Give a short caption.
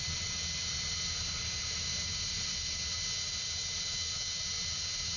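Zipline trolley pulleys running along the steel cable with a high, steady whine, over a rush of wind buffeting the camera's microphone.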